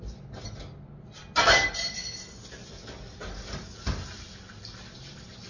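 Stainless steel mixing bowl clattering in the kitchen sink about one and a half seconds in, then tap water running into it, with a single knock a couple of seconds later.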